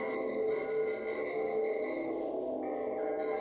R. Marquês de Ávila e Bolama, Covilhã, Portugal - Antenna dystopian feed
Workshop Criação de paisagens sonoras para documentário
21 March 2018, 17:47